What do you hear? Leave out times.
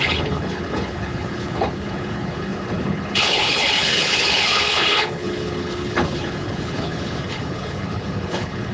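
Three-phase electric block mill running steadily.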